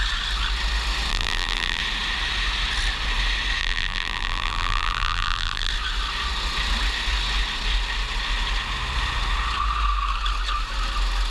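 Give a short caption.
Racing kart's engine heard from onboard, running hard and rising and falling in pitch several times as the kart slows for corners and accelerates out of them. A steady low rumble sits underneath.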